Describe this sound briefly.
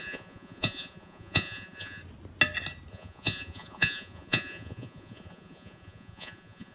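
Metal spoon clinking and scraping against a ceramic plate while scooping up fried rice, with close-up chewing between. The sharp clinks come in clusters.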